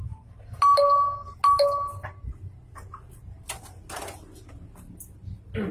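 Two clear ringing dings about a second apart, each starting sharply on one steady pitch and fading over most of a second. A few short soft clicks and rustles follow.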